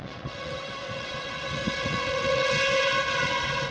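A long, steady horn tone begins about half a second in and grows louder after about two seconds, over a low rumble.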